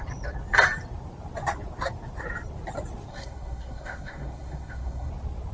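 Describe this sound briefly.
Steel panels of a folding wood-burning backpacker stove clinking and scraping against each other as they are unfolded and laid out.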